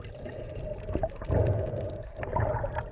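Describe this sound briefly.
Underwater sound picked up by a freediver's action camera: muffled water movement and gurgling with a low rumble, a steady hum underneath, and a few sharp knocks.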